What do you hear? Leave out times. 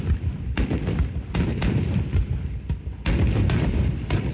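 Aerial firework shells launching and bursting in a dense barrage.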